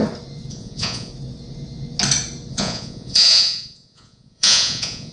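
Metal fork and spoon clinking and scraping against a ceramic plate while food is cut and scooped: a string of separate clinks, the loudest a little past the middle.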